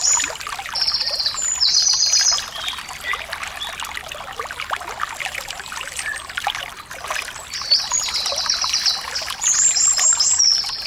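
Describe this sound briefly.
Outdoor ambience: short, high, trilling calls repeated in clusters over a steady crackling, trickling noise.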